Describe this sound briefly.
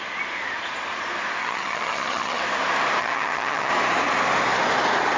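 A vehicle passing on the street.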